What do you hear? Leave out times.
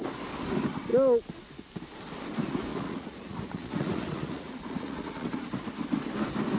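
Dog sled runners sliding over packed snow, a steady, uneven scraping noise, with wind on the microphone.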